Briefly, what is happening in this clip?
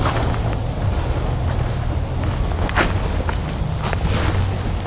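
Footsteps of a person walking along a muddy dirt path scattered with dry grass, a string of soft, irregular steps over a steady low rumble.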